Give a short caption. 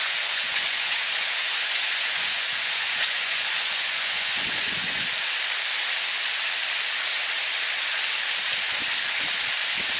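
Small waterfall, running low, splashing into a rock pool.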